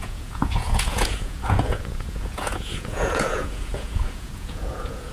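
Large dog gnawing on a frozen raw chicken carcass: faint, irregular crunches and clicks of teeth on frozen meat and bone.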